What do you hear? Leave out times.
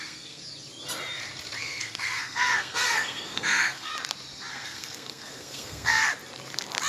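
Several house crows cawing over and over, the caws often coming in pairs or quick runs of two or three and overlapping between birds.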